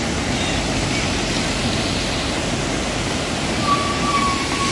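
Steady rushing outdoor noise with no distinct events, joined near the end by a faint, thin high tone lasting about a second and a half.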